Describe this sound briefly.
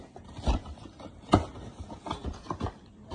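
Packaging of a Bluetooth phone stand being opened and handled: irregular clicks, knocks and rustles.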